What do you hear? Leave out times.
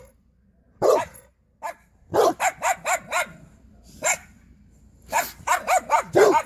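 A Dogue de Bordeaux and a small white dog barking together in guarding, in quick runs of barks with short pauses between.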